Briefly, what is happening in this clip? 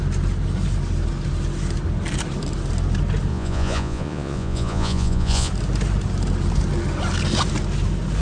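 Toyota Land Cruiser HDJ80's turbo-diesel straight-six running at low revs, heard from inside the cabin as the truck crawls over a rough track. Irregular knocks, creaks and scrapes from the body and suspension come and go throughout.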